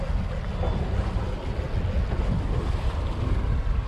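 Wind buffeting the microphone over the rush of water and wake behind a small center-console boat trolling slowly, its outboard running.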